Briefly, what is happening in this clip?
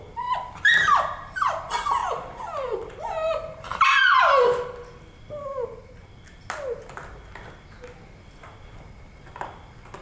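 Indian Spitz puppy crying.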